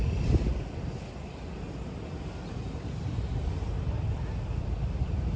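Steady low rumble of wind on the microphone and vehicle road noise while riding along a street among motorbike traffic, with one brief thump under half a second in.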